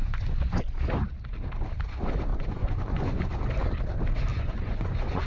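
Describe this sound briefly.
Loud wind rumble and buffeting on the microphone of a camera carried at a run, with a few short knocks from the jostling.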